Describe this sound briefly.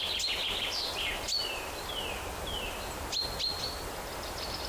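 Birds singing: a stream of short chirps and quick falling notes.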